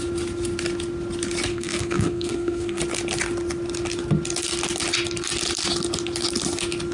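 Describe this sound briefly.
Trading-card pack wrappers being crinkled and torn open by hand, with light taps and clicks of cards being handled on a table.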